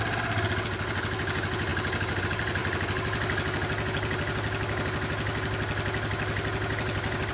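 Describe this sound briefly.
Yamaha Majesty 400 scooter's fuel-injected single-cylinder engine being started.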